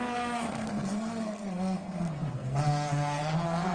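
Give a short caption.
Peugeot 106 slalom car's engine revving hard through the cone course, its pitch rising and falling as the throttle is lifted and reapplied.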